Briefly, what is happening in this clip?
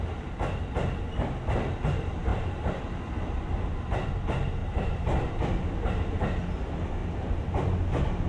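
JR East E257 series electric train running along the platform: a steady low rumble with a quick, irregular clatter of wheels over the rail joints.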